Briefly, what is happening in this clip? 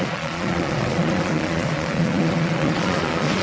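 Electric potato-processing machinery running steadily: a constant motor hum under a rushing, churning noise.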